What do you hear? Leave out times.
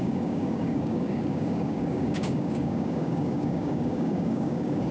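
Steady cabin noise inside an Airbus A380 in flight: an even, deep roar of engines and airflow, with a few faint clicks.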